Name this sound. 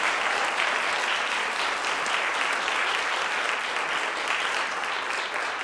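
audience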